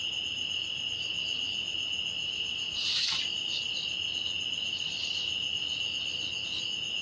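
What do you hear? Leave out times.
Crickets trilling steadily in the background, a constant high-pitched drone.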